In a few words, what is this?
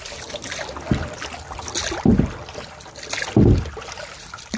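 boat paddle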